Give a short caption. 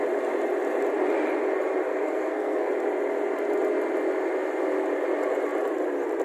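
Motorcycle tricycle's engine running steadily while under way, heard thin with no bass.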